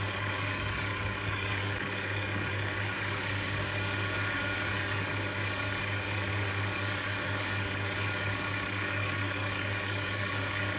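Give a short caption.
Optician's hand edger running steadily, its abrasive wheel grinding the edge of a plastic eyeglass lens held against it by hand, over a constant motor hum.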